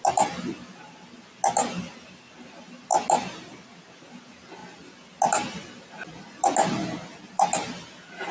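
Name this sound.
mouse click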